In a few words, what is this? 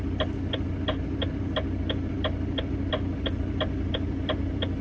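turn signal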